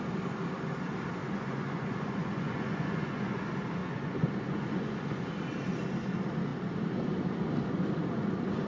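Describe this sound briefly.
Steady road noise of a car cruising at freeway speed, heard from inside the car: a continuous low drone of tyres and engine.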